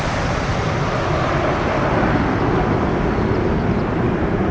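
Airbus A320 airliner's twin jet engines at full power as it climbs away just after takeoff: a steady rumble whose higher hiss fades as the aircraft draws away.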